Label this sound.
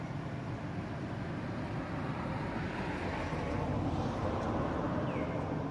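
ambient noise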